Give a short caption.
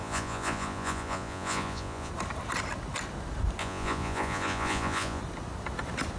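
Knife shaving bark off a green wooden stick.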